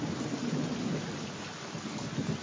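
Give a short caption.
Steady rain with rolling thunder. Three long rumbles come through the rain.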